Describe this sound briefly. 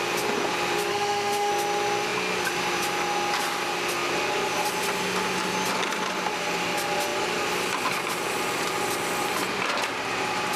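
Tracked hydraulic excavator running steadily, its diesel engine and hydraulic whine shifting in pitch as it digs and swings earth into a tipper truck, with a few sharp knocks of bucket and soil.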